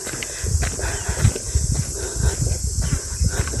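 Irregular low thumps and rumbling close on a handheld phone's microphone, with no steady rhythm.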